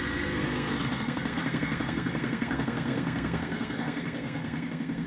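An engine running steadily in the background.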